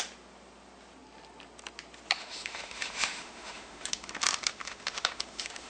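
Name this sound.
plastic packaging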